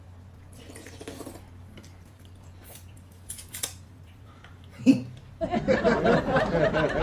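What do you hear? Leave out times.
Dishes and cutlery clinking and being handled in short bursts.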